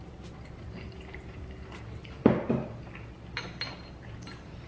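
Tableware sounds: a heavy knock about two seconds in, then a metal spoon clinking twice against a plate, the second clink ringing briefly.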